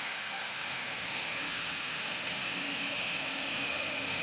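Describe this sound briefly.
Power drill running under load, boring a pilot hole through a paper fitting template into the door for a door closer's body.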